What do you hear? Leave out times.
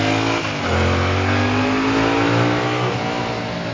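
2021 Yamaha R7's 689 cc parallel-twin engine revved through its stock exhaust, the note rising and falling with each rev.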